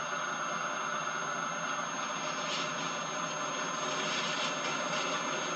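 Type 4 diesel locomotive running slowly with its train through station pointwork: a steady mechanical noise with a thin high whine throughout.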